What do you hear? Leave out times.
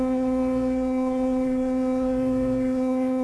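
Soft viola da gamba string stop of a Létourneau pipe organ.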